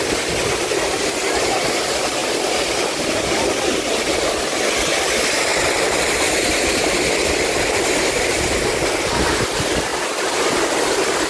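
Ocean surf washing onto a rocky shoreline: a steady rushing of breaking waves that swells louder about five seconds in.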